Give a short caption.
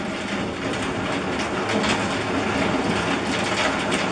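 A long metal spoon stirring and pressing chopped Chinese toon leaves in a glass jar, a continuous crunchy scraping with small clicks against the glass.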